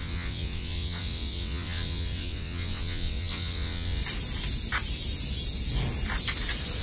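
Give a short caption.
Steady, dense, high-pitched chorus of insects, with faint footsteps ticking underneath.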